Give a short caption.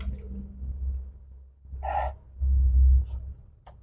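Close-up mouth sounds of a man eating: wet chewing clicks and three loud gasping breaths and sighs through the mouth, a reaction to the heat of very spicy raw chili sambal.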